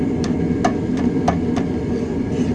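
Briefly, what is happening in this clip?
Hand hammer striking a red-hot railroad spike on a steel anvil over a steady low roar.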